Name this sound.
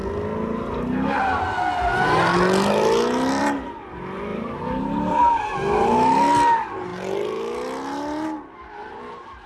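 car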